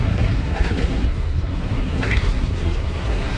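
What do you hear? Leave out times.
Double-stack intermodal well cars rolling past, their steel wheels on the rails giving a steady low rumble with a running stream of clicks and clacks.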